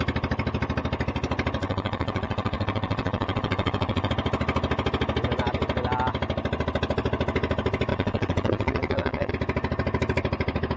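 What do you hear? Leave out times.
Engine of a small outrigger fishing boat running steadily under way while trolling, a fast, even throb.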